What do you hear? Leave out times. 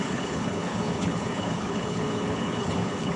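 A steady, loud mechanical drone with a thin constant high tone running under it, and a few brief crunchy bursts from chewing battered fried eggplant.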